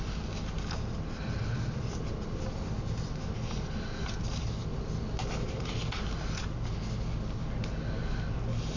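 A sheet of paper being folded and creased by hand into a paper airplane: rustling, with several sharp crackles of the paper in the second half and another near the end, over a steady low hum.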